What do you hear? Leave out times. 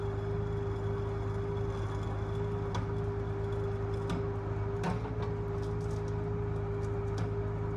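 Skid steer engine running at a steady speed with a constant hum, driving a small hydraulic winch that is pulling in a log.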